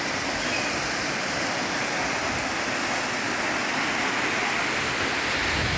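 Steady rushing of a muddy river in flood, its fast brown water pouring over a wide rocky bed. About five and a half seconds in, wind buffets the microphone with a low rumble.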